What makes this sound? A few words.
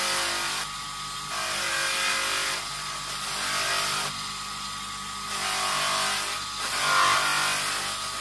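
buffing wheel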